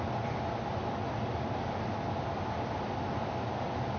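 Steady low rumbling background noise with a faint even hum, unchanging throughout; no speech.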